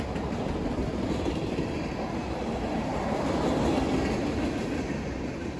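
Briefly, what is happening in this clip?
Freight train of tank cars rolling past, steel wheels running on the rails.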